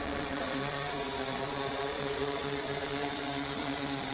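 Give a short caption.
Quadcopter drone's rotors buzzing steadily while hovering.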